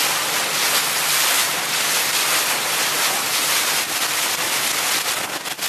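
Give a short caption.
Motorboat under way: steady rush of water along the hull and wind buffeting the microphone, over a low, steady engine hum.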